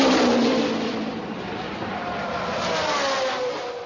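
Racing car engines at high revs, the note dropping in pitch as a car goes past at speed, loudest at the start, with a second falling sweep near the end as the sound begins to fade.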